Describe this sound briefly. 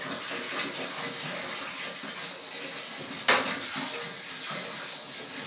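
Water poured in a steady stream into a nearly empty glass aquarium, splashing into the shallow water on its floor.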